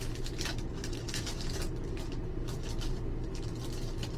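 Trading cards and their foil pack being handled and flipped through: a run of quick crinkling and sliding rustles, over a steady low electrical hum.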